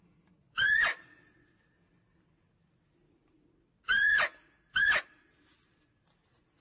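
Female muntjac (kijang) giving three short, sharp barks, the last two close together, each shrill with a quick drop in pitch at its end and a brief ringing tail.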